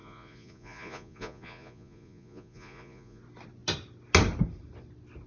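A mini basketball striking an over-the-door hoop: two sharp knocks about half a second apart, the second louder and deeper, with faint taps before them.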